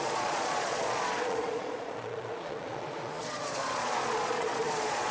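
NASCAR race trucks' V8 engines at full throttle passing by, each one's pitch dropping as it goes past. The sound eases briefly about one and a half seconds in, then another group of trucks goes by.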